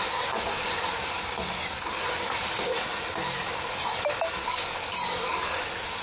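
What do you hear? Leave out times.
Peas, carrot strips and chicken sizzling in oil in a metal pan while a metal spoon stirs and scrapes through them, with sharp clicks and a couple of short ringing clinks of spoon against pan.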